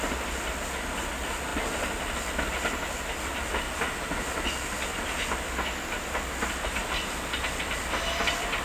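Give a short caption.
Kintetsu electric train running on a concrete viaduct, wheels clacking over the rail joints under a steady rumble.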